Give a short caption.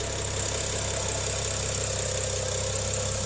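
BMW N55 3.0-litre turbocharged straight-six running steadily at idle, carrying an abnormal noise that the owner cannot identify and is asking others to diagnose.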